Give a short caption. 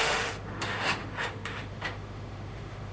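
Evolution magnetic drill's motor spinning up with a rising whine and running steadily as it drills into a steel plate.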